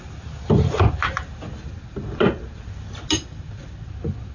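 Handling noise: half a dozen short, sharp clicks and knocks, the two loudest about two and a half and three and a half seconds in, as a cordless drill and small parts are handled against an ATV's steel rear rack. No drill running.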